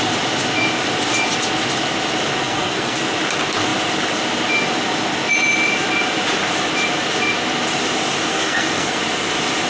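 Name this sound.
kitchen ambience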